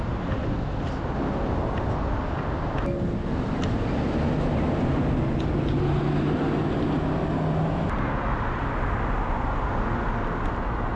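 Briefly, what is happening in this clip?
Road traffic noise and wind rush on a bike-mounted camera as cars pass on a multi-lane road.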